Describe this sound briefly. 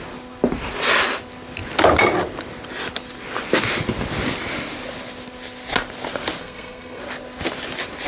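Scattered clicks, knocks and handling noise as a wooden hand-screw clamp is worked loose and handled.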